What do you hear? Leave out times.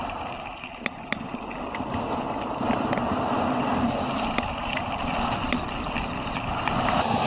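Mountain bike rolling along a gravel dirt track: a steady rush of tyre and wind noise, with a handful of sharp clicks and rattles from stones and the bike.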